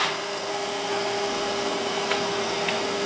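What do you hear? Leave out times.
Schaefer Technologies LF-10 semi-automatic capsule liquid filler running its liquid backfill cycle, its positive displacement pump pumping liquid into the capsule bodies.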